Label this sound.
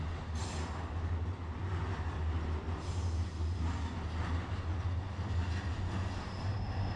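train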